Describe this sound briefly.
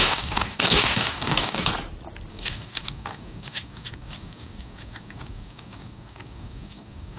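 Hands squeezing and pulling slime in a plastic piping bag.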